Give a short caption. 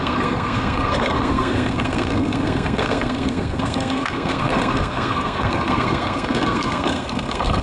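Volition Max electric bike ridden over a dirt trail: tyres rolling and the bike rattling and knocking over bumps.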